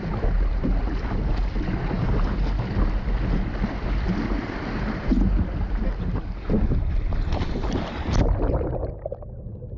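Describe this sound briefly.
Wind buffeting the microphone and water splashing around a stand-up paddleboard's nose as it is paddled through choppy waves.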